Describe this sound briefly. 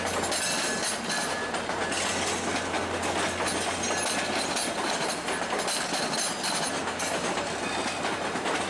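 VIA Rail LRC passenger cars rolling past, their wheels clattering over the track with irregular sharp clicks.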